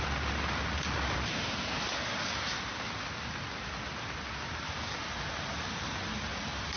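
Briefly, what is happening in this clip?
Steady rain falling on a camping tarp, with a few sharp clicks.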